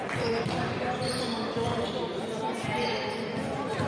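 Volleyball players' voices and calls echoing in a large sports hall, with one sharp smack of the volleyball a little over half a second in and scattered smaller knocks of play on the wooden court.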